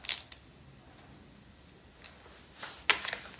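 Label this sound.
plastic toys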